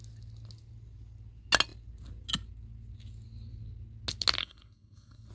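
Hard objects knocking together in a few sharp clinks: a quick double knock about one and a half seconds in, a single one just after, and another close pair near the end, over a low steady hum.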